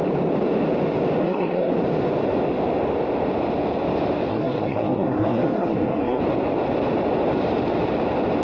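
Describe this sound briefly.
KTM 990 Adventure's V-twin engine running steadily at riding speed, mixed with wind rushing over a helmet-mounted camera's microphone.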